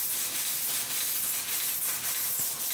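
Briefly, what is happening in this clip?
12 kW fiber laser cutting machine cutting steel sheet: a high-pitched hiss and sizzle from the cut.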